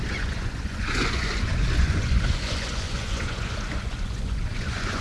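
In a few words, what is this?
waves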